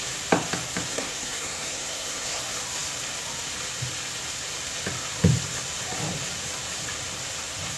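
Roti dough being rolled out with a rolling pin on a rolling board: soft knocks and taps of the pin and dough against the board, the loudest about five seconds in, over a steady faint hiss.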